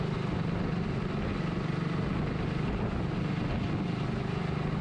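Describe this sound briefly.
Quarter midget race car's small engine running steadily at racing speed, heard from on board the car.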